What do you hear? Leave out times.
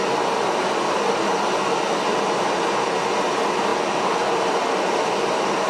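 Small workbench jet engine running at a steady speed: a loud, even rush of air with a steady tone underneath.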